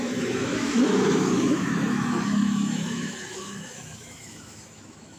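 A car passing along a wet street. The sound swells to its loudest between about one and three seconds in, then fades away.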